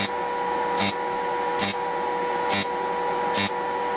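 TIG welder in its cold-weld mode, firing short powerful arc pulses onto steel: five faint snaps, evenly spaced a little under one a second, over a steady faint hum.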